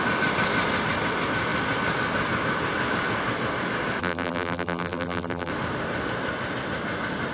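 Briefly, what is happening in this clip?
Container freight train rolling past: a steady rush of steel wheels on rails with a thin high ringing tone, slowly growing quieter.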